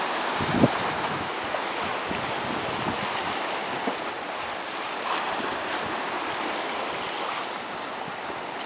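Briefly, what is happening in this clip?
Steady rushing hiss of wind and small choppy waves on open water.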